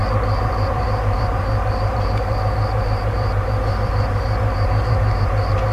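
Steady drone of a standing electric locomotive's cooling fans and auxiliary equipment, a low hum with several steady tones above it. A faint high chirp pulses about three times a second.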